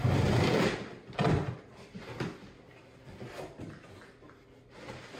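Cardboard shipping boxes being handled: a loud rustling scrape early on, a single knock just under one and a half seconds in, then softer rustling of box flaps and plastic wrapping as a box is opened and an item taken out.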